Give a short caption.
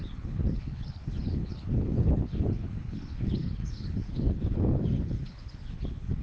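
Wind buffeting the phone's microphone in uneven gusts, with birds chirping and singing steadily in the background.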